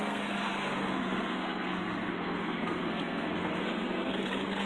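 Riding lawn mower engine running steadily and loud up close, with an unchanging low hum.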